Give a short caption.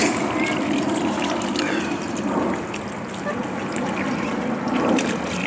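Shallow water splashing and lapping at a pond's edge as Canada geese, mute swans and ducks paddle and feed in the shallows, with scattered light clicks.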